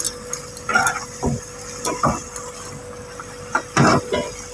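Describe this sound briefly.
Spatula scraping and tapping against a frying pan as pieces of fried fish are slid into mustard curry and turned.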